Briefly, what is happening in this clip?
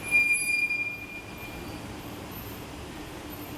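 Tepper diagonal traction glass elevator cab travelling with a steady low hum.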